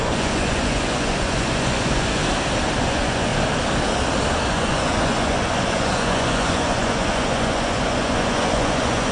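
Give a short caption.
Mark West Creek in flood, its muddy water rushing past in a steady, unbroken rush: the creek swollen by about three inches of atmospheric-river rain in 18 hours.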